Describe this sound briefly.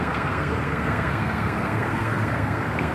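Steady, even rush of outdoor background noise with no distinct events.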